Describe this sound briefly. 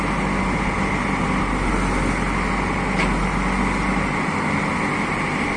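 Kirloskar diesel engine of a JCB 3DX backhoe loader running steadily under working load as the backhoe digs, with a few short sharp knocks.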